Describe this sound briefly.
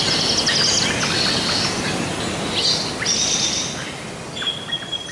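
Birds chirping and singing, high trilling phrases over a steady hiss.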